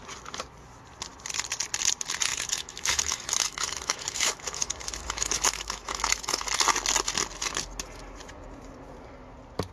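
Plastic wrapper of an Upper Deck hockey card pack being torn open and crinkled by hand: a dense crackling from about a second in that dies down near the end, followed by one light click.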